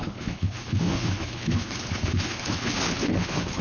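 Cardboard box flaps and a plush toy in a clear plastic bag being handled and lifted out, the plastic crinkling, with a few soft knocks along the way.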